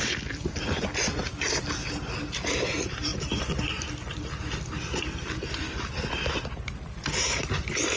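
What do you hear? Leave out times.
Eating sounds from a bowl of rice-noodle soup: noodles slurped and chewed, with chopsticks and a metal spoon scraping and clicking against the ceramic bowl.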